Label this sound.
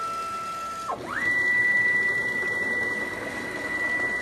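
CNC router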